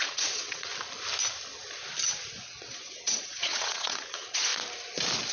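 Dry leaves and twigs crunching and snapping in a series of sharp crackles, roughly one a second.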